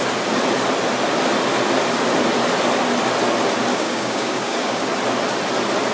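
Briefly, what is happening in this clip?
Heavy rain falling steadily, a dense even hiss that keeps up without a break.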